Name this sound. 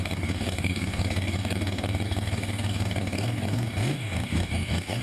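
dragster engine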